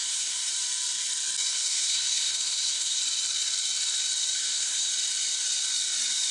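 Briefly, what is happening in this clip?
Cordless rotary tool spinning a brass wire wheel against a steel lathe chuck and its jaws to strip rust: a steady high whine with a scratchy brushing noise.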